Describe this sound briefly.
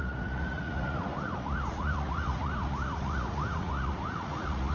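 An emergency vehicle siren sounds a long rising wail.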